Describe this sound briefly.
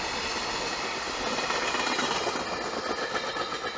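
A silver electric locomotive hauling a freight train passes with a whine from its traction motors over the rumble of wheels on rail.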